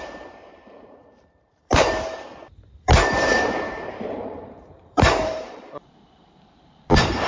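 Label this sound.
pistol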